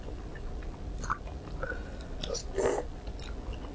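Close-miked chewing of a mouthful of soft meatball and noodles: wet smacks and small clicks, the loudest a squelchy burst about three seconds in, over a steady low rumble.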